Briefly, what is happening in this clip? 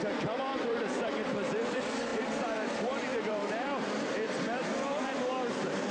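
Several dirt-track midget race car engines running together, their pitch rising and falling over and over as the cars lift and power through the turns.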